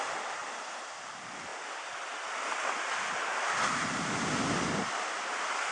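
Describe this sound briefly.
Sea surf washing steadily against a rocky shore.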